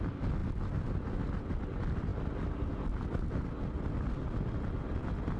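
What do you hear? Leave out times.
Loud, steady wind buffeting on the microphone of a scooter rider at road speed, with the scooter's engine and road noise underneath.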